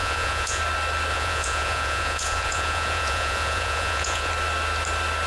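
Light computer mouse clicks, scattered at roughly one or two a second, over a steady electrical hum with a thin high whine.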